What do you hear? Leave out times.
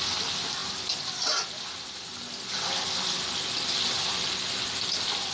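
Chicken curry frying in a large metal wok, a steady sizzle, with a metal spatula scraping and clicking against the pan as it is stirred.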